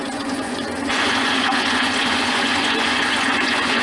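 Spring rolls deep-frying in hot oil in a stainless steel pot, the oil bubbling and sizzling steadily. The sizzle becomes louder about a second in, over a faint steady low hum.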